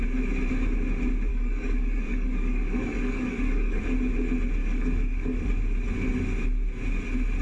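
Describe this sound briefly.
Steady running of farm machinery, a John Deere combine unloading grain into a moving grain cart alongside it: engine drone and low rumble, with the hiss of grain pouring from the unloading auger.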